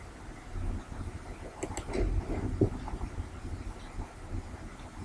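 A few sharp computer mouse clicks, coming in close pairs (at the start, twice about two seconds in, and again near the end), over a low background rumble.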